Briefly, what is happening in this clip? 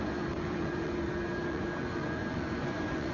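GreenMax A-C300 polystyrene foam densifier running and crushing loose styrofoam: a loud, steady machine noise with a constant whine held over it.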